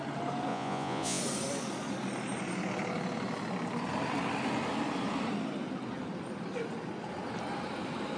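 Articulated city bus driving past and pulling away, its engine running steadily, with a short sharp hiss of air from its air brakes about a second in.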